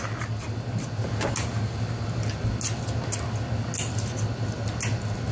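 Chewing and lip-smacking on a bacon burger: scattered sharp wet clicks from the mouth over a low steady hum.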